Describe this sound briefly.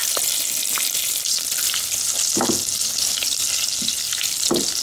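Butter faintly sizzling as it melts and bubbles in a stainless steel pot, with a wooden spoon stirring it and tapping against the pot a few times.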